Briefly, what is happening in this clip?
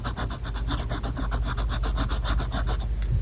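Colored pencil rubbing on sketchbook paper in quick back-and-forth shading strokes.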